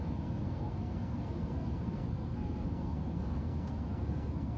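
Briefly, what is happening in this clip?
Steady cabin noise of a jet airliner after take-off, heard from a window seat: the low drone of its wing-mounted turbofan engines and the rush of air over the fuselage, with a few faint steady whining tones above the rumble.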